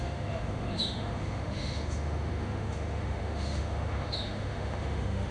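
Birds chirping: short, high calls scattered a second or two apart, including quick falling chirps, the most prominent about a second in, over a steady low rumble.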